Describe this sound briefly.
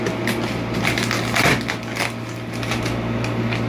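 Hands opening a taped cardboard shipping box.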